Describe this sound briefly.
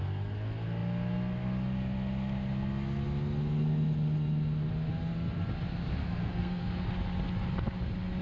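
Small outboard motor driving a small boat.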